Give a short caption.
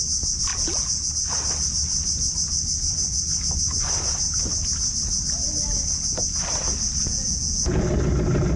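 Insects buzzing steadily in a high, fast-pulsing chorus.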